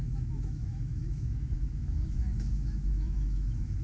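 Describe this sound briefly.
A loud, uneven low rumble with faint voices of people talking in the background.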